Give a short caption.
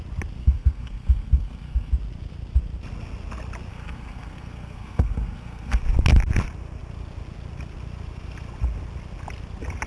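Kayak on a moving river: water rushing and splashing around the boat.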